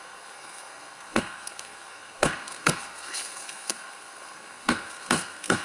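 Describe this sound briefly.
Wooden baton striking the spine of a Bark River Sahara knife (A2 steel) to split a sapling lengthwise: about a dozen sharp wooden knocks, three spaced ones first.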